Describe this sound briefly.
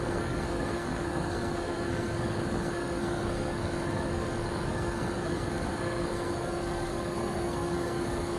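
Brushless electric motor and propeller of a Bixler 2 model plane whining steadily, with a dense rush of air, as heard from a camera mounted on the plane.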